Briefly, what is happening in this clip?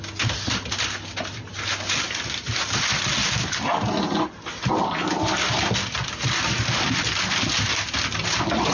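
Two American Staffordshire Bully puppies play-fighting.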